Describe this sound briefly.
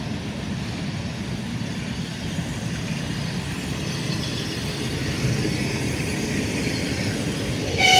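ER9T electric multiple unit pulling into a station.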